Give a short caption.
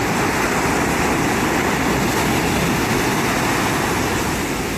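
Surf breaking and washing up a sandy beach: a steady rush of waves, with some wind on the microphone.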